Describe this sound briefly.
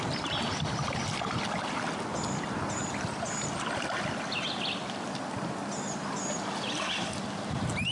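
Kayak paddle strokes splashing and dripping in shallow water, with birds chirping in short high notes in the background.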